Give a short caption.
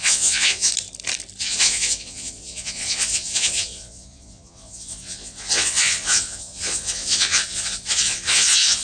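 A soaked bar of soap being squeezed and crumbled between fingers: a dense run of soft, irregular crackles as the softened soap breaks apart.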